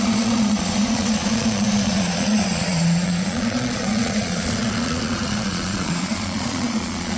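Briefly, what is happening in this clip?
Diesel pulling tractor's engine running at full throttle as it drags a weight-transfer sled, its pitch wavering up and down with the load.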